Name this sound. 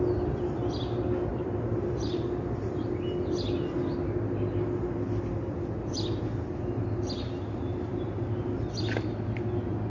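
bird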